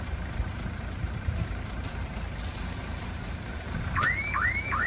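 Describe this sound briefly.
Heavy diesel machinery running.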